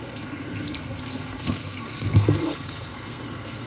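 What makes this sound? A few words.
kitchen faucet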